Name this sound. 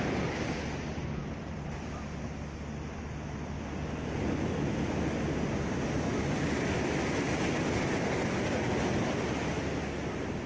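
ocean waves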